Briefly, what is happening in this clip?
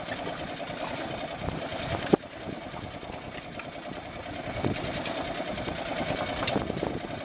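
Fishing reel being cranked steadily, a rapid whirring of its gears, with a few sharp clicks.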